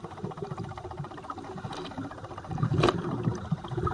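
Underwater recording of scuba regulator exhaust bubbles: a low bubbling and crackling that swells about three seconds in, with one sharp click there.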